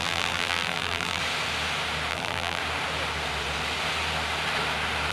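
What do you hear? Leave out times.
Komatsu forwarder's diesel engine running steadily while its hydraulic crane loads logs, with an even hiss over the engine drone.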